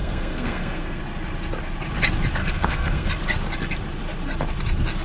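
A dog panting, with scattered light clicks, over a steady low background rumble.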